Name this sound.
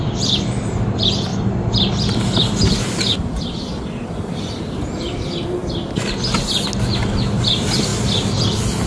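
bird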